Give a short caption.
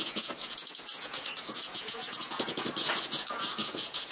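Cordless drill spinning a jigsaw motor armature.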